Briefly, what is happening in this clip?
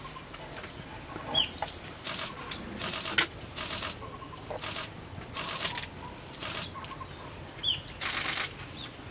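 Brown-fronted woodpecker pecking and chiselling at tree bark in irregular short bursts of rapid taps, with brief high bird chirps in between.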